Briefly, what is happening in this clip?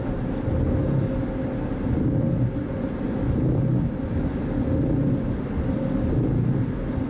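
Late-2010s MacNeil car wash tunnel equipment heard from inside the car: a loud, steady rush of water spray and blown air over the body and glass, with a steady hum.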